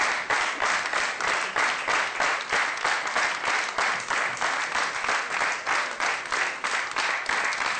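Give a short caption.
Theatre audience applauding, a dense, steady clapping from many hands.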